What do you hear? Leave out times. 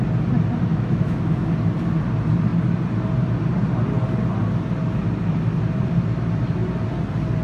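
Steady low hum over an even rushing noise, with a faint higher tone that comes and goes.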